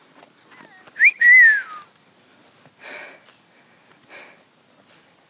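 A person whistling a two-note call about a second in: a short rising note, then a longer one sliding down in pitch. Two fainter, brief rustling sounds follow.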